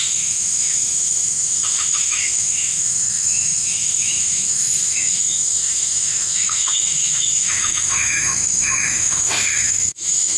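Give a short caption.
Insect chorus, a steady high-pitched drone. A few sharp clicks come through it.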